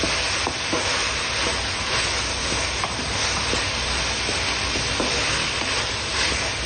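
Chopped vegetables sizzling in an oiled wok while a spatula stirs and tosses them, with a few light knocks and scrapes of the spatula against the pan.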